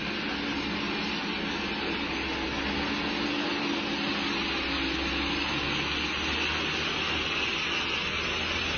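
Light dump truck's engine running steadily as the truck drives slowly past, with a steady hiss over it.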